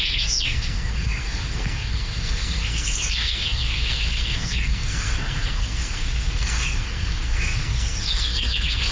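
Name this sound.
bird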